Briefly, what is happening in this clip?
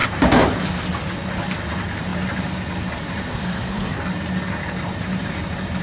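Flatfish deep-frying in a wide pan of hot oil, the oil sizzling and bubbling with a steady hiss that is louder in the first stretch. A few sharp clicks and knocks of metal tongs against the pan.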